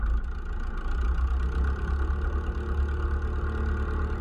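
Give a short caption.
Auster J4's Blackburn Cirrus Minor four-cylinder engine running steadily at low taxiing power, propeller turning, heard close up from the wing strut.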